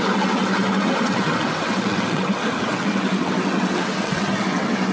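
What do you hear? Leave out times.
Motor cruiser's inboard engine running steadily as the boat passes, with water washing along the hull. It grows slightly fainter as the boat moves away.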